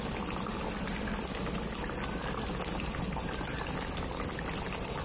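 Thick tomato-and-butter chicken gravy simmering in a pan: a steady bubbling with many small pops.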